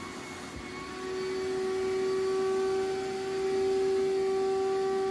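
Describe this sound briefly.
Vacuum pump of a CNC vacuum table running with a very loud, steady hum and hiss, pulling vacuum through the table to hold a warped board down.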